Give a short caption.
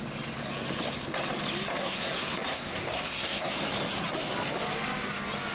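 Electric radio-controlled monster trucks racing across concrete, motors and gearing running steadily. Over this come a series of sharp knocks as they bounce over the ramps and obstacles.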